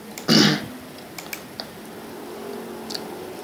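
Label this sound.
throat clearing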